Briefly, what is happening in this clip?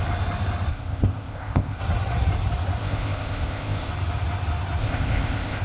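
Chevrolet Silverado 3500HD's Duramax turbodiesel V8 idling with a steady low hum.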